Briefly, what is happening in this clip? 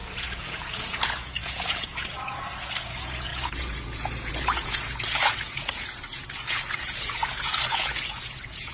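Water trickling and splashing irregularly as lettuce and spring onions are rinsed in a woven bamboo basket.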